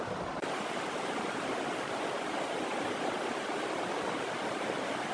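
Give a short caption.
Shallow rocky river rushing over rapids and stones: a steady rush of water.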